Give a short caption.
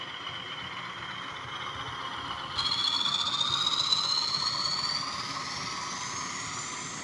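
Model diesel locomotive running a train of tank wagons through the station. A high whine falls and settles.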